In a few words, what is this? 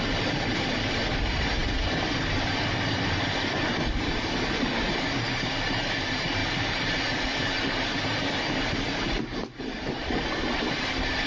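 train wheel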